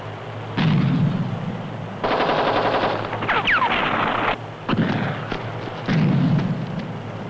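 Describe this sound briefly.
Gunfire on a field firing exercise.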